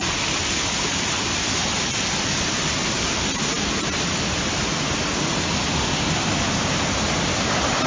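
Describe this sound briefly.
Waterfall: a steady rush of water cascading over rock.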